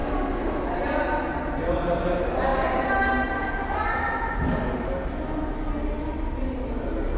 Blvrd Jose María Morelos, Granjas el Palote, León, Gto., Mexico - Agencia de carros BMW Euromotors León.
Car agency BMW Euromotors León.
I made this recording on april 23rd, 2022, at 2:22 p.m.
I used a Tascam DR-05X with its built-in microphones and a Tascam WS-11 windshield.
Original Recording:
Type: Stereo
Esta grabación la hice el 23 de abril de 2022 a las 14:22 horas.
23 April, 14:22